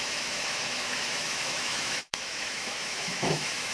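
Thin potato slices deep-frying in hot oil, a steady sizzling hiss as the chips crisp towards golden. The sound cuts out for an instant about two seconds in, and a brief louder sound comes near the end.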